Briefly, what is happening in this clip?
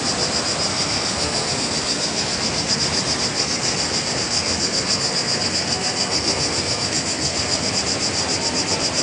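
Cicadas in the trees droning continuously, a loud high-pitched fast-pulsing buzz, over a steady rush of flowing river water.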